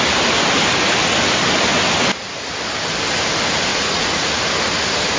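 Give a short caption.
Waterfall plunging into a rock pool and water cascading over boulders: a steady rush of falling water.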